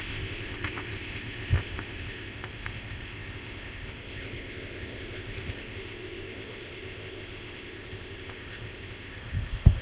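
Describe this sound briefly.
Chairlift station machinery running with a steady hum, under a low rumble, with a few short clacks and knocks of skis and poles.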